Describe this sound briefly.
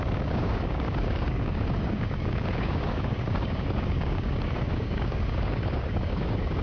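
1967 Triumph T100R Daytona's 500cc parallel-twin engine running steadily while the motorcycle cruises along the road.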